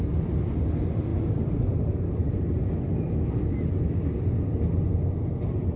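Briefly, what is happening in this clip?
Steady low rumble of road, tyre and engine noise heard inside the cabin of a car cruising on a highway.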